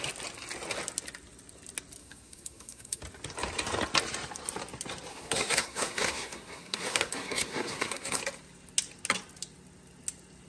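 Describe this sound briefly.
Dried pork skin pellets frying in hot oil, with irregular crackling and popping as they puff up, over a steady low hum.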